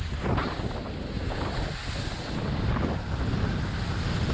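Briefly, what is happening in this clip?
Wind buffeting a GoPro camera's microphone at speed down a groomed ski slope, loud and continuous.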